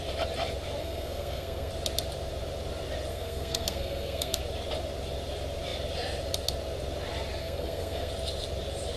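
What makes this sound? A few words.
computer mouse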